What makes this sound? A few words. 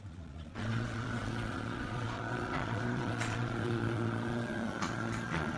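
garage door opener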